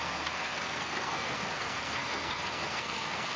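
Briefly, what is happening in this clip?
John Deere tractor's diesel engine running at a steady speed while it drives a New Holland BB940 large square baler that picks up and compacts curbside leaves, the baler's machinery running with it in one continuous, loud drone.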